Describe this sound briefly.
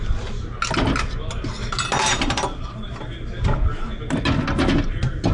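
Filled glass canning jars clinking and knocking against each other and the sides of an aluminum pressure canner as they are set in one by one; irregular clinks.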